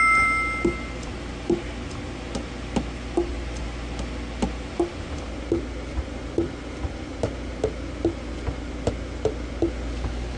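Tenor saxophone keys being pressed and released by hand, their padded key cups closing on the tone holes with short clacks, roughly two a second at uneven intervals. The pads seat snugly on the tone holes, a sign of well-regulated keywork after overhaul.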